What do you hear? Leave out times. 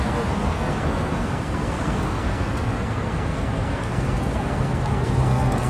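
Street ambience of road traffic running with a low rumble, mixed with indistinct voices of passers-by.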